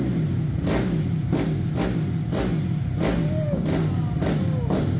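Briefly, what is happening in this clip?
Modified single-cylinder Honda CG motorcycle engine, bored to 70 mm and running an open exhaust, pulled hard on a dynamometer.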